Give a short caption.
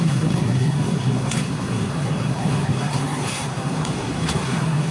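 Parottas frying on a large flat iron griddle.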